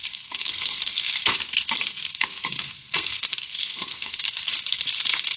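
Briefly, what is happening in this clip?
Oil sizzling and crackling around appe frying in an appe pan, with several sharp taps as a wooden stick turns them in the cups.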